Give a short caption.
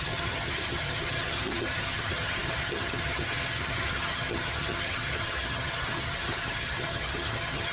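Squid, pork and vegetable stir-fry sizzling in a frying pan with a steady hiss.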